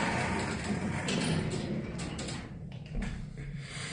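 ThyssenKrupp hydraulic elevator's sliding doors closing, with a thud about a second in, over a steady hum inside the car. A low rumble comes in near the end as the car gets under way.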